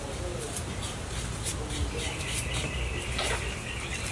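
Birds chirping, with a higher steady trill in the second half and a few light clicks.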